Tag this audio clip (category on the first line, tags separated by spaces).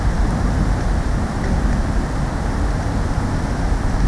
Soundscapes > Nature
alice-holt-forest field-recording raspberry-pi sound-installation